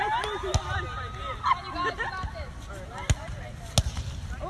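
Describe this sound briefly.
Several people's voices talking and calling over one another, with three sharp slaps spread through, typical of a volleyball being hit in play.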